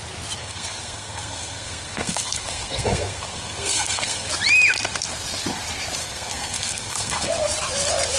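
Lawn sprinkler spraying, with a black dog splashing and biting at the jets. A short high-pitched squeal about four and a half seconds in, and a wavering cry near the end.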